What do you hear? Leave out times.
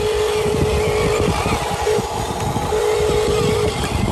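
Electric drive motor and gearbox of a Huina radio-controlled dump truck whining in repeated short spells as it is driven on and off the throttle, over an uneven low rumble.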